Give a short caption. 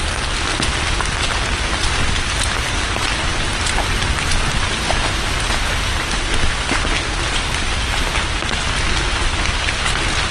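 Light rain falling, with individual drops ticking close by at irregular moments over a low, steady rumble.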